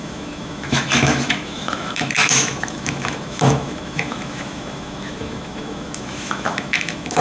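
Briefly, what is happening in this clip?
Plastic Lego pieces clicking and tapping as tiles are pressed onto a baseplate: scattered sharp clicks.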